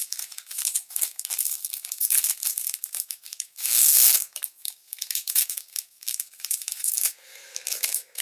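Foil wrapper of a Magic: The Gathering Unstable booster pack crinkling in the hands and being torn open, the loudest rip about three and a half seconds in, with more crackling as the pack is worked open.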